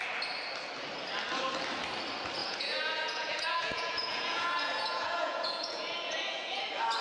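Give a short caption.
Basketball game sounds in an echoing gym: sneakers squeaking on the court and the ball bouncing, mixed with players' and spectators' voices.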